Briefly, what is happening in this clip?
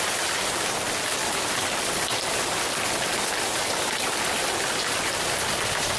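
Steady rain hiss with scattered drop ticks.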